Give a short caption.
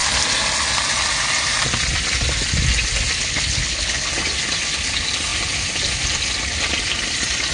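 Beef steak, tortillas and green chiles sizzling in a frying pan on a portable gas camp stove, a steady frying hiss.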